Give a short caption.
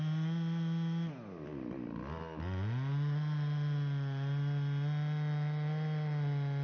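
Huztl MS660-clone two-stroke chainsaw running at full throttle under load, milling a cherry log lengthwise.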